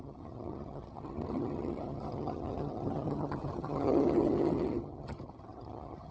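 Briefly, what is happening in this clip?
Wind buffeting the microphone of a phone carried down the slope, mixed with snowboard edges scraping and hissing over snow.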